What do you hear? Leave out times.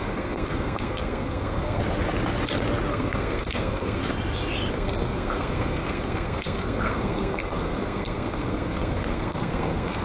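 Close-miked eating of fried chicken by two people: biting and chewing with scattered sharp crunches and clicks.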